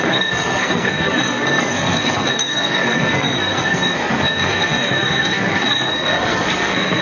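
Steady workshop machinery noise with a constant high-pitched whine, and faint clinks of steel bolts and nuts being handled on a workbench.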